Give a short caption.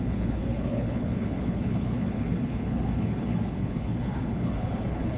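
Subway train rumbling steadily out of sight in the tunnel.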